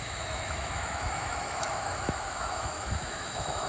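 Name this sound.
distant vehicle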